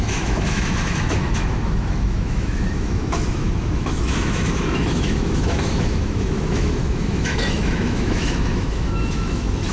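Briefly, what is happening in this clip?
Freight train of covered hopper cars rolling steadily past: a continuous heavy rumble of steel wheels on rail, with faint clicks scattered through it.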